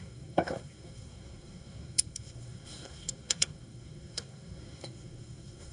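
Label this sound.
ratchet wrench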